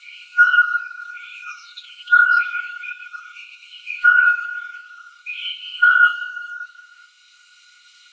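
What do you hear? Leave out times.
Eurasian pygmy owl singing.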